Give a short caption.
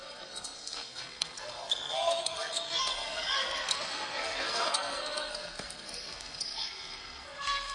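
Basketball bouncing on a gym floor, with children's voices echoing in a large hall.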